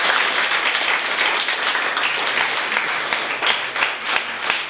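Audience applauding. The clapping is dense at first and thins into scattered separate claps near the end.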